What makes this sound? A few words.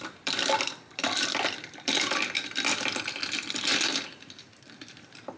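ice cubes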